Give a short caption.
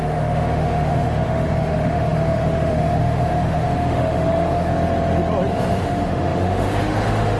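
Side-by-side UTV engine running under way, its pitch steady for stretches.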